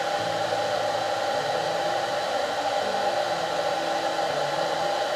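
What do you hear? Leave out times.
Philips Champ 1200 handheld hair dryer blowing steadily on its hottest setting.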